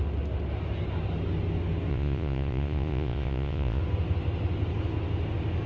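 Diesel engine of a Class S8 DMU power car idling, a steady low drone.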